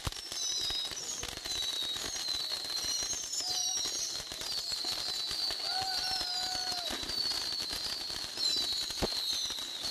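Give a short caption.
A mass of small 'baby' rockets firing in rapid succession from one ground pack: a dense, continuous crackle of pops with many short, high whistles overlapping throughout.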